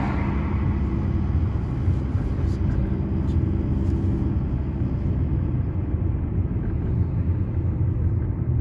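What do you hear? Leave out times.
A car heard from inside its cabin while driving: a steady low rumble of engine and tyre noise.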